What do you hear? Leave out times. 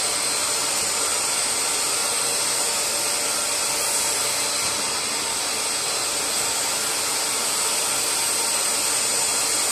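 Bissell SpotClean Pro spot cleaner's 750 W suction motor running steadily with a high whine as its hand tool extracts water from wet upholstery fabric. The suction sound shifts slightly a few times as the tool moves.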